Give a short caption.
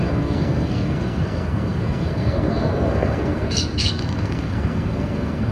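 Outdoor park ambience.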